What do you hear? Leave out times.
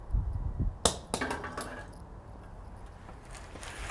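Sheet-steel wheel tub and locking C-clamps being handled.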